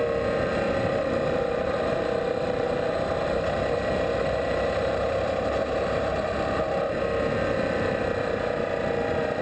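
Motorcycle engine running steadily at cruising speed on a gravel road, its note wavering slightly, under loud wind rush and tyre noise from the gravel.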